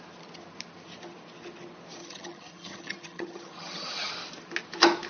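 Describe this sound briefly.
Hand screwdriver driving 2-inch wood screws through a brass door hinge into the jamb to firm up a loose hinge. Scattered sharp clicks come from the tip on the screw heads and hinge leaf.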